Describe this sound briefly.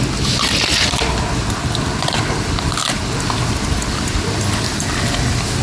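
Dog crunching and chewing a raw turkey wing, the bones cracking in irregular sharp crunches.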